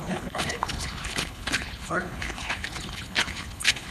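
Distant voices of several people calling to each other outdoors, with scattered short knocks and scuffs.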